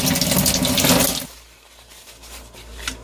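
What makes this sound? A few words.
water tap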